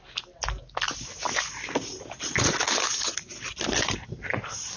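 Mouth sounds of chewing and crunching fast food close to the microphone, mixed with paper crinkling: a dense run of short crackles and clicks.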